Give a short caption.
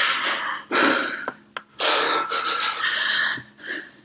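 Crying.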